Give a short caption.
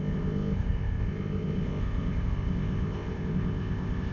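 Dirt bike engine running on a trail ride, its pitch rising and falling again and again as the throttle opens and closes.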